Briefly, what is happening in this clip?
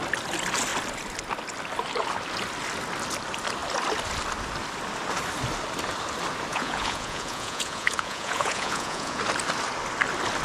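Sea waves washing steadily, with wind gusting on the microphone now and then.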